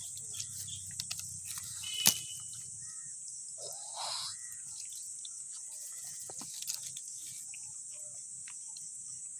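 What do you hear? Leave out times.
Steady high-pitched chirring of an insect chorus, typical of crickets, with scattered sharp clicks and brief rustles of grass being pushed through.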